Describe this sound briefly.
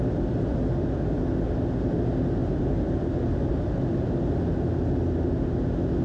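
Steady engine and airflow noise heard inside an airliner cabin.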